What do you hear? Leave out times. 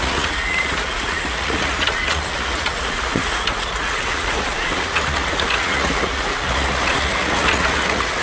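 Muddy water rushing and splashing along the side of a vehicle as it drives through a flooded track, with a steady low rumble underneath and scattered small splash clicks.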